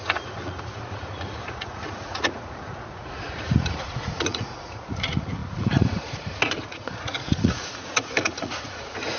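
Hand work on a battery cable terminal: scattered short metal clicks and taps from the clamp and an adjustable wrench, with a few low thumps from about three and a half seconds in.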